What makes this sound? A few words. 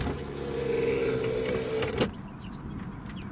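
power window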